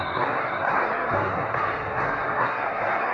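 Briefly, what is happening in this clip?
Steady, echoing background noise of a sports hall during a volleyball match.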